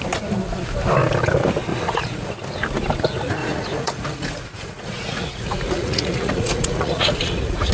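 Elephants feeding right beside the microphone: scattered crunching and rustling of greens, over low animal sounds.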